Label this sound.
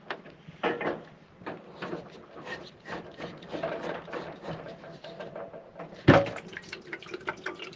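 pouring water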